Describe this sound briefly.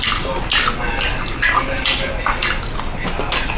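Close-up wet eating sounds: chewing and lip smacks of a person eating saucy chicken by hand, with a few sharp wet smacks.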